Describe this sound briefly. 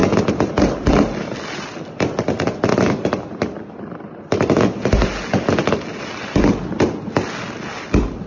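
Aerial fireworks going off close overhead in rapid, dense volleys of bangs and crackle.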